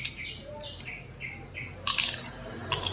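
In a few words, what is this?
eating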